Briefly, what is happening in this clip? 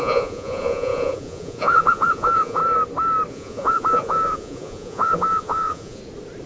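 Zebra dove calling.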